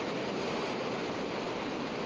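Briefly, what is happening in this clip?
Steady rushing water noise.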